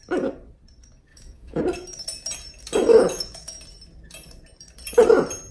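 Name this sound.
macaw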